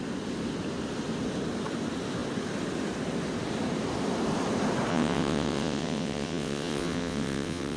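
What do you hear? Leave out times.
Sea surf: waves breaking and washing up onto the beach as a continuous rushing wash.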